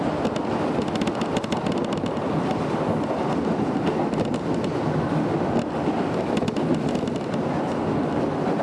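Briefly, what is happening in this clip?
Toyama Chiho Railway 17480 series electric train (ex-Tokyu 8590 series) running between stations, heard from on board: a steady rumble of wheels on the track.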